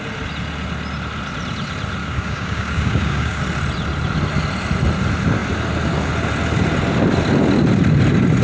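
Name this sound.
tractor engine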